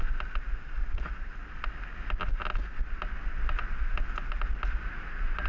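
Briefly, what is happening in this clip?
Mountain bike ridden along a rough dirt singletrack, heard from a helmet camera.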